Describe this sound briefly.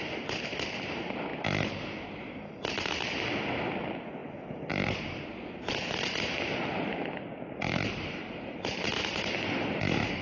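A 100-shot fan-pattern fireworks cake (Leopard 'No Mercy') firing.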